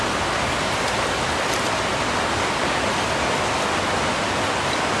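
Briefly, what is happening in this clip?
Steady rushing noise of a shallow river flowing.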